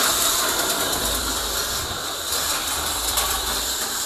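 HO-scale slot car running laps on a plastic track: the steady whir of its small electric motor as it circuits the layout.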